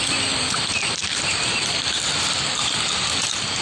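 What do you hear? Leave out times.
Steady outdoor background hiss with a few faint, short clicks and chirps scattered through it.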